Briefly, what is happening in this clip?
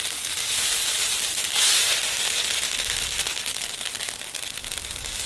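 Rice vermicelli sizzling in hot oil in a wok as it is spread flat with chopsticks, with a steady sizzle full of fine crackles. The noodles are being pan-fried on one side to brown them.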